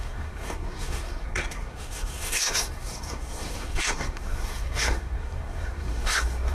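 Perforated metal pizza peel scraping across a stainless steel table as it is pushed under a raw pizza: four short scrapes, the first and loudest about a third of the way in.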